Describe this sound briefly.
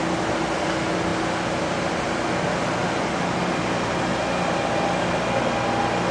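NJ Transit Arrow III electric multiple-unit cars rolling slowly past at low speed: a steady electric hum with blower noise and wheels on rail.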